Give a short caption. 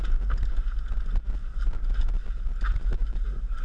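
Wind buffeting the microphone of a helmet-mounted camera on a downhill mountain bike descending a dirt trail, with the bike rattling and knocking over bumps.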